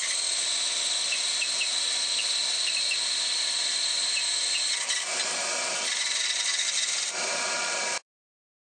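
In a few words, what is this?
bandsaw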